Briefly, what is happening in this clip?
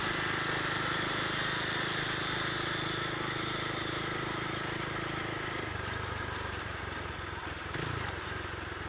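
Honda motorcycle engine running steadily at riding speed on a dirt road, heard from the rider's own bike with road and wind noise.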